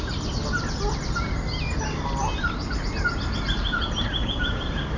Huldenberg, Belgium - Grootbroek swamp
Grootbroek is a swamp and a pond, located in Sint-Agatha-Rode and Sint-Joris-Weert. I immediately thought that the place must be charming : all that life abounding in the swamps ! I was wrong. Indeed many birds were present on the pond, but another kind of bird was there : the plane. This place is absolutely drowned by the Zaventem takeoffs. I went there very early on the morning only for Grootbroek. I said to myself : do I leave immediately ? No, I must talk about this horror, the great nature and the carnage airport. Ornithologists have to know it, the main volatile here is the plane. Sounds on the pond : Canada geese, Mallard ducks, Kingfisher, Waterfowl, Common Moorhen, Eurasian Coot, Mute swans. On the woods : Common Chiffchaff, Common Chaffinch, Common Blackbird. There's an unknown bird, very near each time, probably a Meadow Pipit.
29 March, 06:25